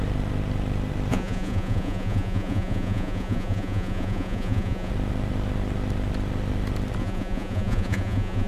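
Steady low mechanical hum of room ventilation or equipment fans, with a few faint, scattered computer-keyboard clicks.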